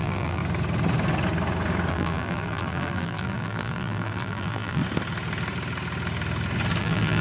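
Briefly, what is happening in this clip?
Sonalika DI 745 tractor's diesel engine running steadily under load while its rear rotavator tills the soil.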